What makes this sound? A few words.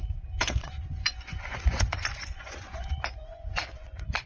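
knocks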